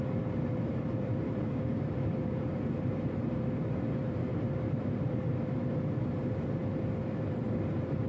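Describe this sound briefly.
Steady airliner cabin noise in flight: the jet engines' drone and rushing airflow, with a constant hum on one note.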